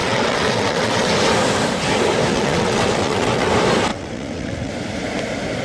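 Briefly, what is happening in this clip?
Small sea waves breaking and washing up a sand beach.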